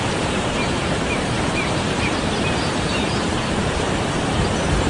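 Waterfall and white-water rapids rushing, a steady, even noise of heavy water.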